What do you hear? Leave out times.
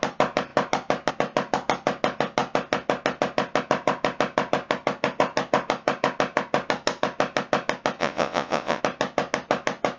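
Wooden drumsticks tapping a rubber drum practice pad in alternating single strokes: a fast, even stream of 16th notes, every stroke at the same loudness.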